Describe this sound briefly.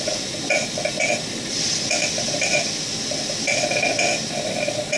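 Two live-steam model engines, a Cotswold Heritage Cyclops engine and a beam engine, running on steam.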